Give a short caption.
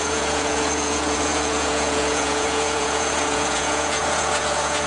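1885 Ober copying lathe, an old chain- and belt-driven axe-handle lathe, running steadily: a continuous mechanical hum with a constant note and no breaks.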